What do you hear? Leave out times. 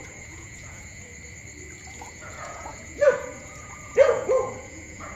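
A dog barking in repeated bouts of several quick barks.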